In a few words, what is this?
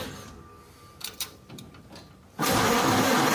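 car starter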